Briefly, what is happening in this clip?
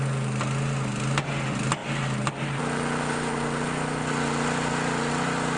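Small gasoline engine of a hydraulic rescue-tool power unit running steadily, its pitch stepping up and down several times as the hydraulic cutters take load.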